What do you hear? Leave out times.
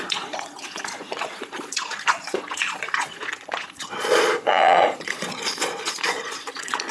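Close-up eating sounds of spicy jjamppong soup with rice and kimchi.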